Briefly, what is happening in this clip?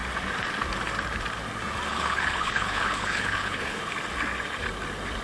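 Water rushing and splashing along a small paddle craft's hull as it runs through river swell, with wind rumbling on the microphone.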